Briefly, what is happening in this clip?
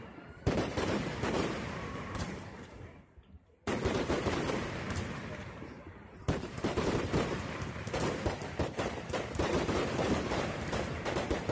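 Aerial fireworks exploding overhead.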